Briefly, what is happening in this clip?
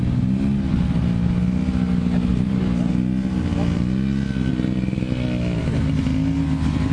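Vintage snowmobiles' two-stroke engines running as the machines ride past one after another, the engine pitch rising and falling with the throttle. The engines run smooth and quiet.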